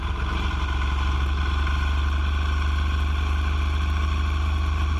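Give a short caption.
Steady engine and road noise of a vehicle cruising along a highway: a strong low rumble with a whine that slowly rises in pitch.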